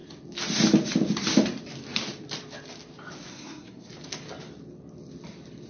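A small dog making brief vocal noises while it roots in and tugs at a fabric shopping bag, the bag rustling; the loudest burst comes about half a second in, then softer rustling.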